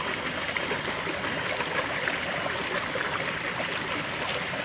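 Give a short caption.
Small stream running over rocks in a low cascade into a shallow pool: steady splashing and trickling of running water.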